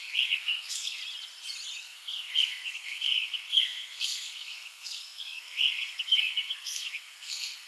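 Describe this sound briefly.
Birds chirping and singing: a continuous run of short, high calls, one after another.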